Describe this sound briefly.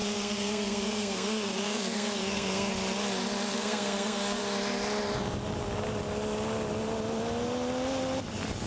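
Quadcopter drone's motors and propellers humming steadily close to the microphone over a constant rush of air.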